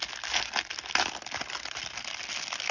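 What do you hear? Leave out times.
Small clear plastic zip bags of diamond-painting drills crinkling and rustling in irregular bursts as they are handled.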